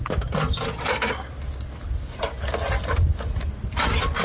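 Metal mailbox door being unlatched and swung open, a run of sharp clicks and clanks, with paper mail rustling as it is pulled out; the loudest clank comes near the end.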